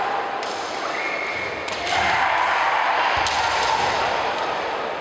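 Kendo bout: bamboo shinai cracking against each other and against armour, about four sharp strikes, over long drawn-out kiai shouts from the fencers. The strike about three seconds in comes with a low thud of a stamping foot on the wooden floor.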